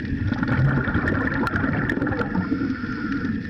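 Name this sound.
bubbles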